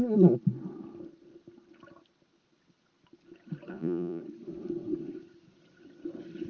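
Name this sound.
water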